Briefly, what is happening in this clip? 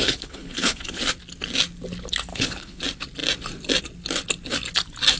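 Close-miked eating.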